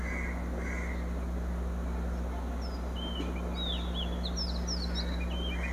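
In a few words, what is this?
bird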